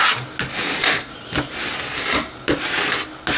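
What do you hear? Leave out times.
Plastic scraper rubbed in repeated short strokes over transfer tape on a vinyl stencil laid on a wooden round, burnishing the stencil down so it sticks flat and smooth.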